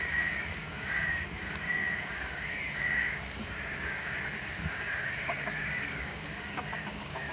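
Birds calling over and over in the background, the loudest sound here, over the steady sizzle of pakoras deep-frying in hot oil in an iron karahi. A few light metal clicks from the slotted spoon against the pan come about five and a half to six and a half seconds in.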